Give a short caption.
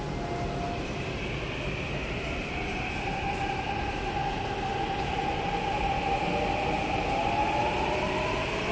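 Subway train running on the track behind the platform screen doors.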